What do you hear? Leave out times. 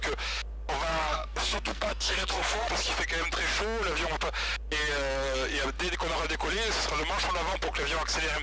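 Voices over the aircraft's headset and radio audio: short transmissions early on.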